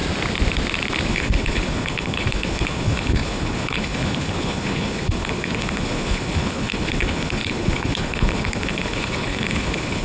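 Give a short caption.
Light rain pattering, heard as a faint hush with scattered soft ticks of drops, a few of them sharper.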